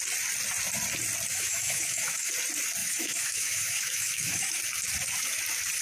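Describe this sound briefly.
Heavy rain pouring down in a storm: a dense, steady hiss, with short low rumbles coming and going underneath.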